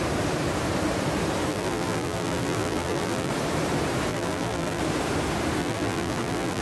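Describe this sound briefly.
Narada Falls, a large mountain waterfall, rushing in a loud steady wash of whitewater over rock.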